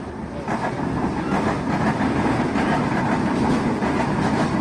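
A passing train, a loud steady rumble with a rhythmic clatter of wheels on rails, building about a second in.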